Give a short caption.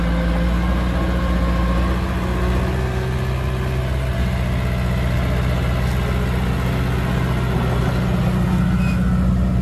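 Heavy diesel engine of earthmoving machinery running steadily, a deep, even drone without breaks.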